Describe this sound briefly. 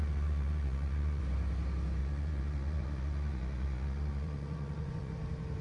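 Dennis Trident double-decker bus's diesel engine and Voith automatic gearbox heard from inside the saloon. The bus slows with a falling gearbox whine.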